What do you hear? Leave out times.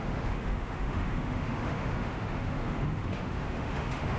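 Heavy rain pouring down steadily on the patio.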